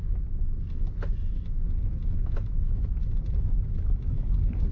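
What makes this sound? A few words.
car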